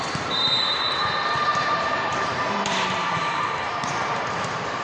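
Echoing din of a busy volleyball gymnasium: volleyballs thudding on the hardwood floor and players' voices, with a sharper thud about three seconds in. A brief high-pitched tone sounds about half a second in.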